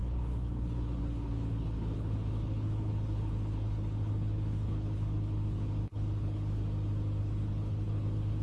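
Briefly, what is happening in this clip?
A 1964 Mooney M20E's Lycoming IO-360 four-cylinder engine and propeller droning steadily, heard from the cockpit, throttled back as the plane floats down the runway in the landing flare.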